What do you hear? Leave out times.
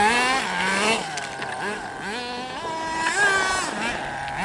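Small nitro glow engine of a radio-controlled monster truck revving up and down over and over as the truck is driven about.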